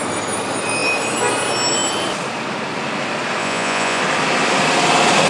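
City street traffic noise, a steady wash of passing vehicles. It swells gradually, then drops abruptly near the end to a quieter street hum.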